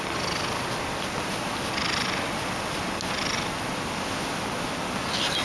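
Ragdoll cat purring faintly while being stroked, with soft brushing rustles of a hand moving over its long fur and one small click about halfway through.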